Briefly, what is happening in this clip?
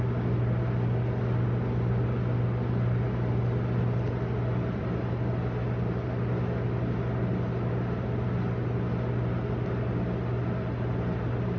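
Refrigeration compressor of a rolled-ice-cream machine's cold plate running with a steady low hum.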